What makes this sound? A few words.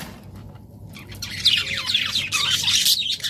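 budgie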